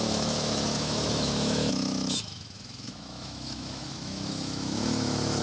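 250cc ATV quad bike engines running close by, a steady engine drone with wavering pitch. The sound drops away suddenly about two and a half seconds in, then builds again as a quad comes up close.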